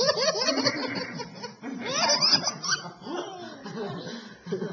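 A young child laughing in two bouts, at the start and again about two seconds in.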